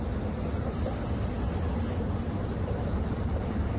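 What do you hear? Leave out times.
Double-stack intermodal freight train's container well cars rolling past with a steady rumble of wheels on rail. High-pitched wheel squeal rises a few times along the way.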